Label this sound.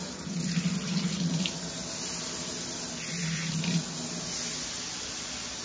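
water tap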